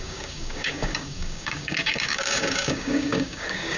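A coin rattling and jingling through a Lego candy machine's plastic mechanism: a few sharp clicks of Lego parts, then a dense metallic rattle just past the middle, and a last click near the end.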